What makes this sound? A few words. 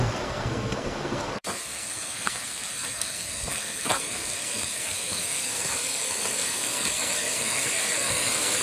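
stream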